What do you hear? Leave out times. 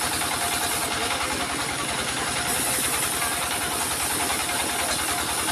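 Single-cylinder diesel engine running steadily with a fast chugging beat, driving a table circular saw that cuts through waru-wood boards.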